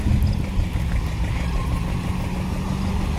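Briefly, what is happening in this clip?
Heavy truck's diesel engine idling steadily: a low, even hum.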